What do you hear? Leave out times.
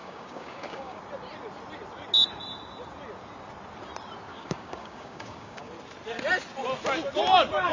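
Footballers shouting to one another on the pitch, heard faintly through the field audio.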